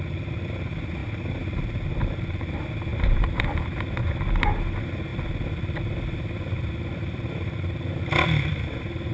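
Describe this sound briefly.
Quad (ATV) engine idling on a motocross start line, with a few short knocks.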